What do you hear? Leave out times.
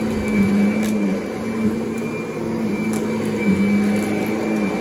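Kirby Sentria upright vacuum running on carpet, a steady motor hum with a high whine, its pitch sagging briefly now and then as the nozzle is pushed and pulled over the pile.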